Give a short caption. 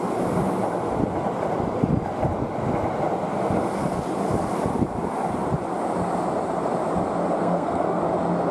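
Keihan Main Line electric train running along the station track.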